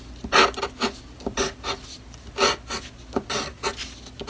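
Pencil scratching on paper in a series of short, quick strokes while sketching small tree outlines.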